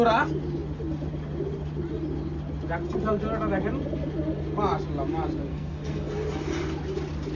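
Domestic pigeons cooing continuously in a loft cage, a low wavering murmur of several birds at once. A steady low electrical hum runs underneath.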